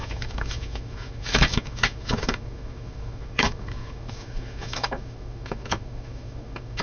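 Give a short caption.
Clear plastic stamp-set cases being handled and lifted off a wooden desk: scattered sharp plastic clicks and knocks.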